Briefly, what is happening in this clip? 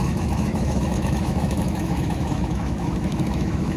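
Classic cars' engines running as the cars cruise slowly past one after another, a steady low sound.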